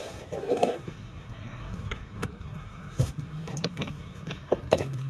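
Scattered clicks and knocks of power cables and plugs being handled during wiring, with a faint low hum underneath.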